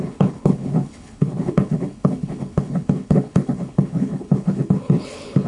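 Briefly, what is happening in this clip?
Pen writing on paper: a run of soft, irregular scratching strokes and taps.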